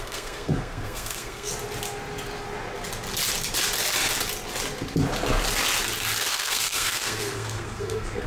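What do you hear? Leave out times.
Foil wrappers of Panini Chronicles basketball card packs crinkling and tearing as packs are ripped open, along with cards being handled.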